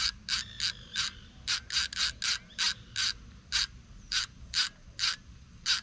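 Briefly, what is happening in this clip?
Fishing reel drag clicking in short irregular bursts as a hooked fish pulls line off the spool.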